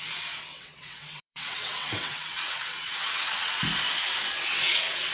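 Toy electric train running round its track: a steady hissing whir of the small motor and wheels, loudest a little before the end. The sound briefly drops out about a second in.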